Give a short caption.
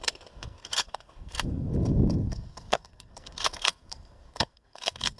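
Airsoft guns firing in a skirmish: many sharp, irregular pops and cracks, some single and some in quick strings. Between them come bouts of low rumble close to the microphone.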